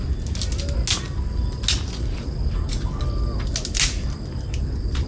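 A handful of sharp clicks and knocks at uneven intervals, four of them louder, over a low steady rumble.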